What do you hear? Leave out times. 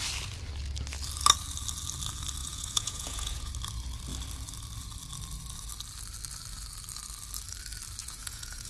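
Pop Rocks popping candy crackling inside an open mouth close to the microphone: a dense, fine fizz of tiny pops.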